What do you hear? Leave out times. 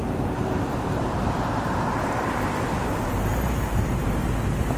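Steady road noise from a car driving through town traffic: a rushing sound of tyres and engine.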